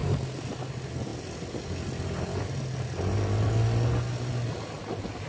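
ATV engine running under way, a steady low hum that grows a little louder about three seconds in, with an even hiss over it.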